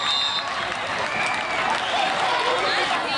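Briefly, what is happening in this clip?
Crowd at a high school football game, many voices shouting and cheering at once.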